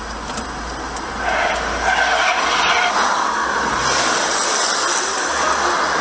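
Road traffic: cars driving past on the street, a steady hiss of tyres and engines that gets louder about a second in.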